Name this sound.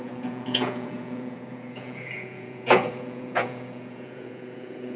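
hand tools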